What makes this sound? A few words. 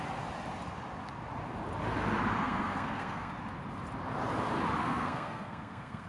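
car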